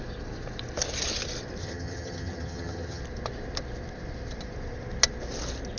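Handling noises as a yellow tape measure is pulled out and laid along a fish on dry reed stalks: soft rustling and crackling of the stalks, with a short rustle about a second in and a few sharp clicks, the loudest about five seconds in.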